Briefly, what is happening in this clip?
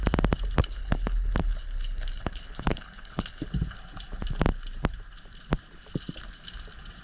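Underwater sound recorded on a swimming freediver: a low rumble and hiss of water moving past the microphone.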